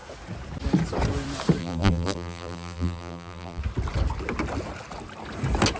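Wind buffeting the microphone, with scattered knocks and thumps, and a splash about six seconds in as a large striped bass thrashes into a landing net at the side of the boat.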